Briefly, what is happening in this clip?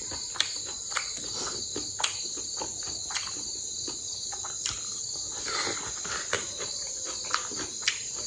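Close-up wet chewing and lip-smacking of someone eating pork and rice by hand.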